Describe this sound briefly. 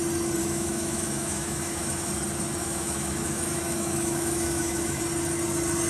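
Hyd-Mech 23A horizontal bandsaw powered up and idling: its hydraulic power unit runs with a steady hum and a constant mid-pitched whine.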